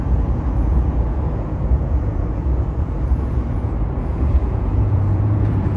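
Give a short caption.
Domestic cat meowing.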